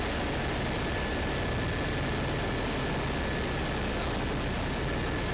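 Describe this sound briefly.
Helicopter in flight heard from inside the cabin.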